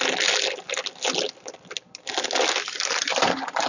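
Fritos chip bag crinkling and rustling as it is handled, in two loud spells with a short pause about halfway.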